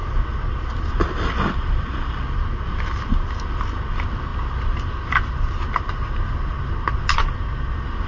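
Steady low engine rumble, with scattered small clicks and plastic rustles as a Bluetooth headset and its ear pieces are handled; the sharpest click comes about three-quarters of the way through.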